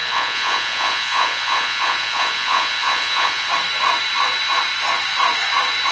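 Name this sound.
model train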